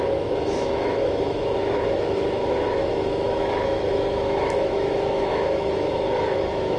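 Steady mechanical hum of operating-room equipment, several steady tones held throughout, with faint soft pulses about once a second.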